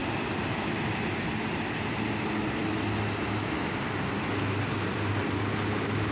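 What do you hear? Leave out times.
Steady rushing of flash-flood water pouring through a drainage channel.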